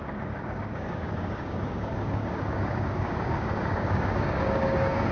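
Small outboard motor running steadily and growing gradually louder as the boat draws near.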